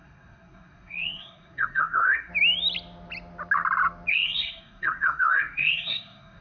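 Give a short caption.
White-rumped shama singing.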